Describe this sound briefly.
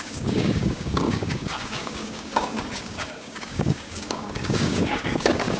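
Outdoor tennis-court ambience: several gusts of low rumble buffet the microphone, with scattered short clicks and taps and players' footsteps on the court.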